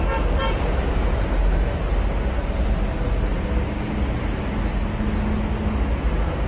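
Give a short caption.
Heavy toll-road traffic: trucks and cars passing close by with a steady tyre and engine rumble, truck engines droning as they go past.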